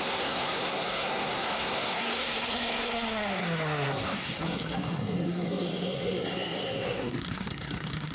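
Modified Nissan GT-R drag car's twin-turbo V6 running loud and rough as the car creeps forward. A rev falls away about three seconds in, the engine holds a steady high idle, and the revs rise again near the end.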